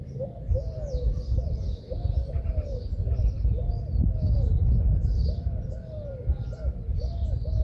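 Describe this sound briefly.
Garden birdsong.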